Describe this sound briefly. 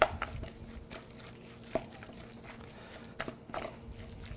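Coleslaw being mixed by hand in a cut-glass bowl: soft, wet rustling of shredded cabbage and carrot in a yogurt dressing, broken by irregular light knocks and clicks against the glass.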